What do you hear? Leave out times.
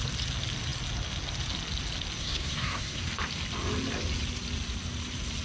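Battered red snapper nuggets sizzling and crackling steadily in about three-quarters of an inch of vegetable oil in a cast-iron skillet, under a low steady hum.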